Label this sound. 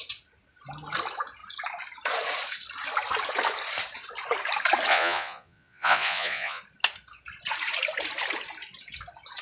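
wading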